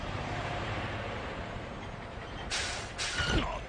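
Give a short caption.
Training truck driving with its engine running.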